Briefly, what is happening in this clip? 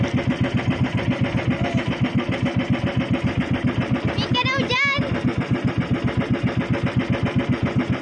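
Engine of a motorized outrigger fishing boat running steadily at cruising speed.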